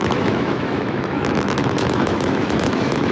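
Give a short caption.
Fireworks display: a dense, continuous barrage of bangs and crackling from many shells bursting at once, with no let-up.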